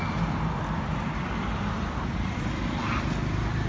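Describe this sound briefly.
Steady low outdoor rumble with a hiss over it, the kind a motor vehicle running nearby makes.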